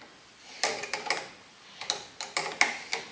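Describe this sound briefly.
Pliers working the threaded clutch cable adjuster at a motorcycle's clutch lever: small metallic clicks and ticks in short clusters with brief pauses, as the adjuster is turned out to take up slack in the clutch cable.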